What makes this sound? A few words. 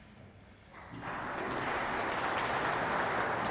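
applause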